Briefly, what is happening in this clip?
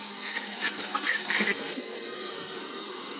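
Robot vacuum cleaner running with a steady hum, with scattered sharp clicks and knocks.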